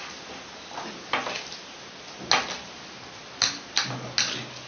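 A fork stirring and tossing spicy noodles on a plastic tray: a series of short scrapes and clicks, about six in five seconds.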